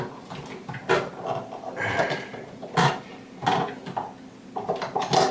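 Plastic casing of a water ionizer being handled as its top cover is worked loose and pulled off: a handful of short clicks and scrapes, the loudest near the end.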